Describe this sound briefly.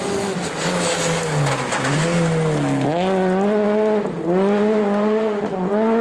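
Rally car engines, a Škoda Fabia and a Peugeot 208, revving hard up through the gears and dropping off as the cars lift and brake for corners, with tyre noise from sliding on the loose surface. The sound jumps abruptly several times between passes.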